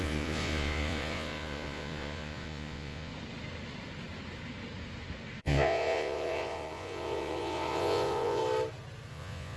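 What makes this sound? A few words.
freight train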